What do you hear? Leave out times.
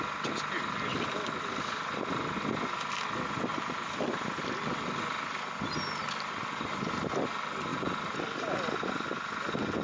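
A gill net and fish being handled by hand in a small boat: irregular rustles and knocks over a steady hum.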